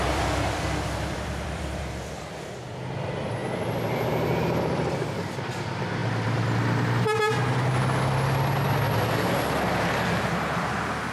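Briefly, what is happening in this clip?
Heavy diesel trucks passing close by one after another, each engine swelling and fading as it goes past.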